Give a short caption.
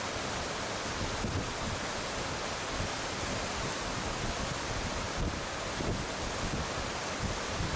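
Fast-flowing rocky stream rushing over boulders in white-water rapids, a steady, loud rush of water.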